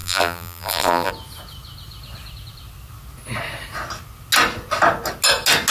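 Metal clicks and clanks from a hand wrench working the bolt that holds a kingpin adapter in a steel gooseneck coupler tube. A few sharp clicks early on, then a run of fine rapid ticks, and near the end a quick cluster of five or six sharp metal knocks, the loudest sounds here.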